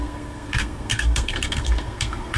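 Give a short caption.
Typing on a BM43 40% mechanical keyboard with Ms Piggy switches, a steady run of key clicks coming in bursts with short pauses.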